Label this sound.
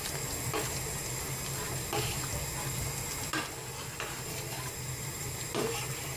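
stirring spoon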